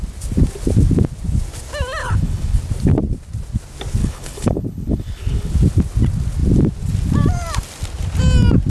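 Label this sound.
gull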